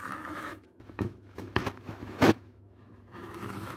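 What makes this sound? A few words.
microwave oven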